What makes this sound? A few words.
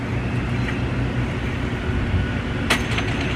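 hand tools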